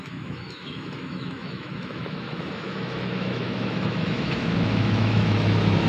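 A dog crunching and lapping kibble and chopped carrot from a stainless steel bowl, under a low rumbling hum that grows steadily louder over the last few seconds.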